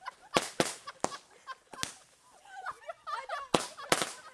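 Ground-launched consumer firework going off: about seven sharp bangs at uneven intervals, two close together about half a second in and two more about three and a half seconds in.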